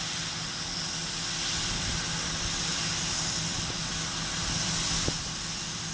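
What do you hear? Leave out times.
2013 John Deere combine harvesting wheat, with a tractor pulling a grain cart alongside: a steady engine drone with a hiss over it.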